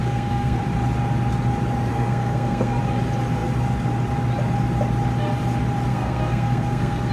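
Steady hum of operating-room equipment, with a constant high-pitched tone held over it.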